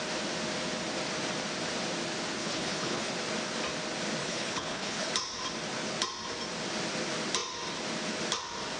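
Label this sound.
hammer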